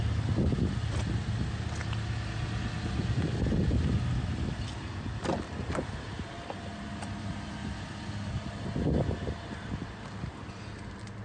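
A car door opened by its handle, the latch giving a sharp click about five seconds in. Rustling and a few dull thumps come from moving around and getting into the car, over a low steady hum.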